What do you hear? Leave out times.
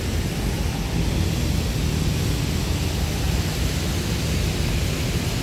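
Steady rain falling on paving, an even hiss with a low rumble underneath.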